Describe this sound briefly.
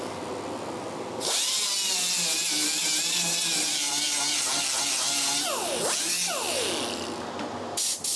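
Small rotary sander with a 60-grit disc roughing up a polyester (fibreglass) bonnet to key it for laminating.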